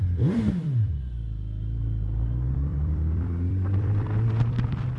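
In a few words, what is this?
motorcycle engine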